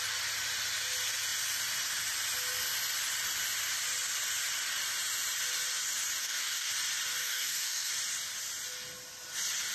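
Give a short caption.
Great Western No. 60, a 2-8-0 steam locomotive, venting steam in a loud, steady hiss.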